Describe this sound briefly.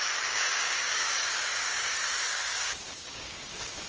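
Steam hissing out of an Instant Pot Duo Evo Plus pressure cooker's steam-release vent during a quick pressure release.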